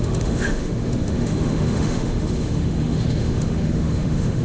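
Steady low rushing rumble of fast-flowing river water and wind on the microphone, with a few faint irregular clicks.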